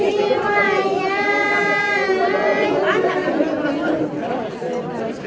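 High-pitched voices singing long, slightly gliding held notes in the first half, over a steady murmur of crowd chatter.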